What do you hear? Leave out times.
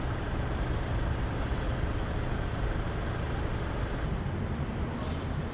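Steady road traffic noise: a continuous rush of passing cars at an even level.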